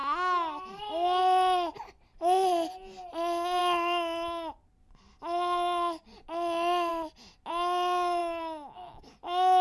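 Infant crying: a run of pitched wails, each about a second long, with short breaths between them.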